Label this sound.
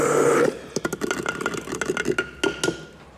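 immersion blender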